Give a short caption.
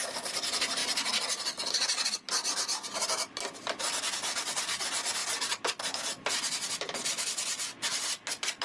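Hand sanding the edge of a thin plywood panel with a sandpaper-faced sanding block: a scratchy rubbing in long runs, broken in places by quick rows of short back-and-forth strokes.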